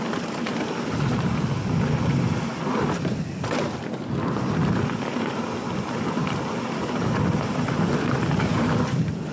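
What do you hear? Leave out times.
Santa Cruz Bronson full-suspension mountain bike riding fast down a dirt forest trail.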